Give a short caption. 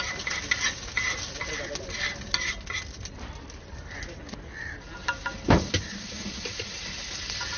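Metal spatula scraping and tapping on a large flat iron griddle.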